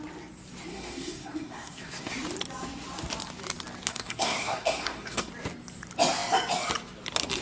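Candy packaging and paper flyers rustling and crinkling as they are handled, in short crackly bursts with small clicks, the busiest stretches about halfway through and near the end.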